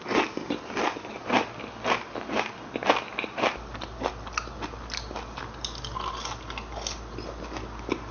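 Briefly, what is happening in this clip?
Close-up mouth sounds of biting into and chewing a crispy battered onion ring dipped in cheese sauce.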